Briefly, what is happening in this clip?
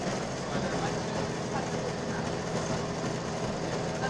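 Inside a Volvo B10BLE single-deck bus running at speed: steady engine and road noise with a held whine that drifts slowly up and down in pitch.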